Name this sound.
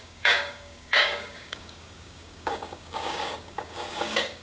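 wood handling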